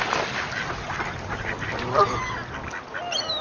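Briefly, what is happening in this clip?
Canada geese honking and ducks quacking on the water, calling in irregular bursts.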